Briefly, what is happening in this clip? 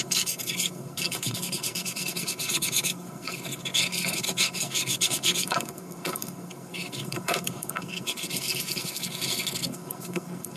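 Ohuhu brush marker's felt brush tip rubbing on coloring-book paper in runs of quick back-and-forth strokes with short pauses, and a few sharp ticks as the tip is set down or lifted.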